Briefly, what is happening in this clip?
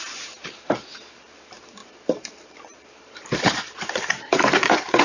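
Trading card pack wrappers being torn open and crinkled by hand, in repeated bouts of crackling and ripping with small clicks and taps between them.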